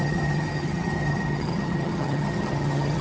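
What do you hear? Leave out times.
Helicopter in flight heard from inside the cabin with the door open: the steady drone of the engine and rotor, with a thin high whine held over it.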